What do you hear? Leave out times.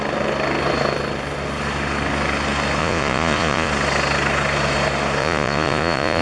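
Agusta A109S Grand twin-turboshaft helicopter hovering low and touching down. The main rotor and turbines run steadily throughout, with a constant high turbine whine over the rotor noise.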